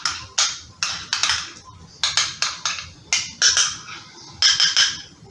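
Metal utensil clinking and scraping against a glass bowl as a rice and stew mixture is stirred: a quick, irregular run of sharp clicks that stops near the end.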